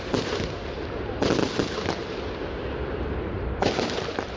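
200-gram consumer fireworks going off: a single bang just after the start, then a quick cluster of sharp bangs and crackles about one and a half seconds in, and another cluster near the end.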